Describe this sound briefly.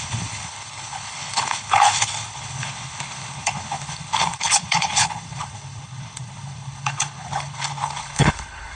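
Metal spoon clinking and scraping against steel cooking pots as diced potatoes are transferred into a pot of water, with scattered sharp clinks over a faint steady hiss.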